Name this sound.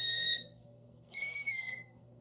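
whistle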